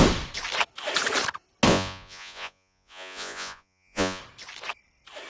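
Rubber balloon being twisted into a balloon animal: a string of about six short rubbing bursts, each sharp at the start and quickly fading, the later ones fainter.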